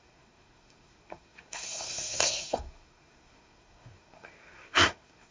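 A steel tape measure's blade reeling back into its case with a brief whir about two seconds in, ending in a snap as it locks home. Later come a single sharp click and a few soft knocks of tools laid on the wooden board.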